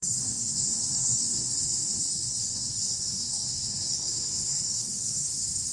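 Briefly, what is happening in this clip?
Steady high-pitched insect drone.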